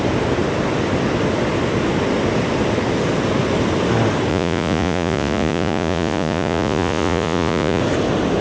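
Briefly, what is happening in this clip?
Steady rush of flowing river current, an even noise without a break, with a few faint ticks.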